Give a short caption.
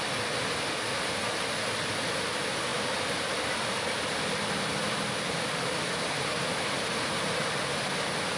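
Looking Glass Falls, a waterfall plunging off a cliff into its pool, giving a steady, even rush of falling water.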